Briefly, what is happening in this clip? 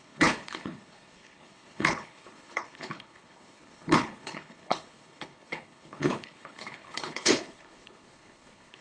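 Small bench-mounted lever press and metal loading parts being handled while loading blocks for a .32 Patriot Pistol.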